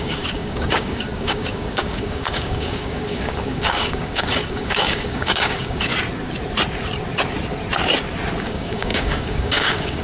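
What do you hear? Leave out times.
A hand tool scraping and knocking against stones and gravel.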